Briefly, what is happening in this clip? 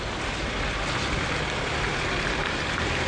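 Road vehicles driving over a level crossing on a wet, slushy road: steady tyre hiss on wet asphalt under a low engine hum.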